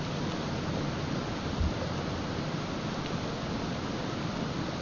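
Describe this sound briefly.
Rice and black beans simmering hard in liquid in a cast iron skillet on a campfire: a steady bubbling hiss.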